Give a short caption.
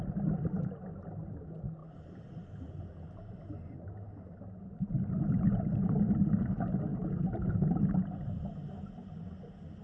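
Scuba regulator breathing underwater.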